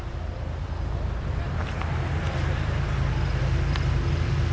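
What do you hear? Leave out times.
Freight train with a diesel locomotive approaching and passing: a low rumble that grows steadily louder.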